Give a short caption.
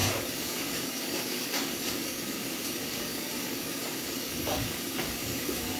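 Steady, fairly quiet hiss and sizzle of food cooking in pots on a gas stove, with a few faint knocks in the background.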